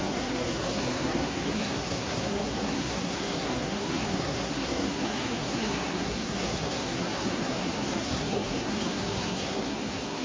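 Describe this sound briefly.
Crabtree tinplate printing machine running: a loud, steady mechanical din of rollers and sheet feed.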